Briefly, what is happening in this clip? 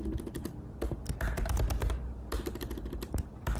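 Typing on a computer keyboard.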